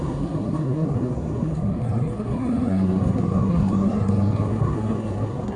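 Steady road traffic noise, with a large vehicle's engine, a bus, running close by from about two and a half seconds in until shortly before the end, where it is the loudest sound.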